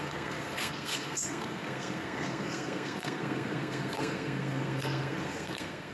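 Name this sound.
slime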